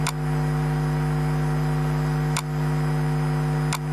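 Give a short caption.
Loud steady electrical hum made of several fixed tones in the chamber's sound feed, a fault that comes up while a video is being cued for playback.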